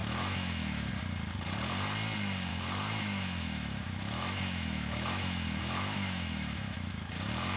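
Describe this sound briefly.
Bajaj three-wheeler's single-cylinder four-stroke engine running, heard close at the exhaust tailpipe. It runs steadily.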